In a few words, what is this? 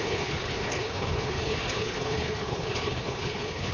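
freight train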